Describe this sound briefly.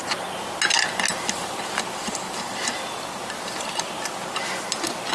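Socket wrench on a car's lug nuts: scattered sharp metallic clicks and ticks in short irregular clusters as the nuts are run onto the wheel studs and snugged down.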